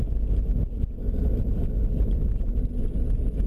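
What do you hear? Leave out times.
Nissan Patrol GR Y61 4x4 driving over a rough gravel track, heard from inside the cabin: a steady, loud, low engine and tyre rumble.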